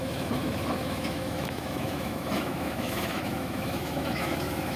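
Sonalika 745 DI tractor's three-cylinder diesel engine running steadily under load as it hauls an overloaded trolley through muddy ruts.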